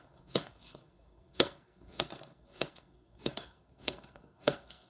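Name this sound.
knife chopping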